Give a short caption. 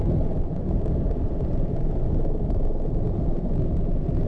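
Cockpit noise of a Mi-35 attack helicopter in flight: the twin turboshaft engines and main rotor make a loud, steady, deep rumble.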